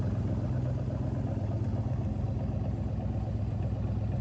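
1973 Corvette's 454 big-block V8 running loud and steady at low speed through its factory side exhaust as the car rolls slowly along.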